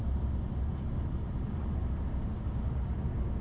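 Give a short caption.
Steady engine and tyre noise of a vehicle driving on a rainy road, a low hum with a constant drone.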